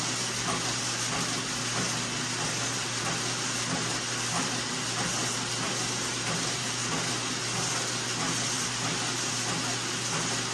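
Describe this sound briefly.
Steady machine hum and whir with a constant low tone, running evenly throughout.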